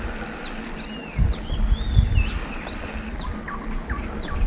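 Birds calling with many short, quick whistled chirps that sweep up and down, over a steady high-pitched insect drone. From about one and a half seconds in, an uneven low rumble joins them.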